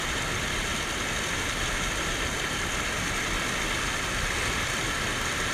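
Steady rush of water spilling over a small concrete weir, an even, unbroken hiss.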